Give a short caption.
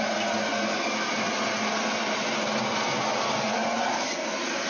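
Parlux 2100-watt hair dryer running steadily while reverse-osmosis-filtered water pours over it from the sink tap, the fan's whir mixed with splashing water.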